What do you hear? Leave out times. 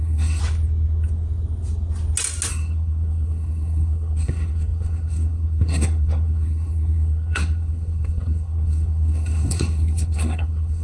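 Scattered light metallic clicks and clinks from a lever-type valve spring compressor working on a cylinder head, as valve springs are pressed down and the valve keepers are picked out.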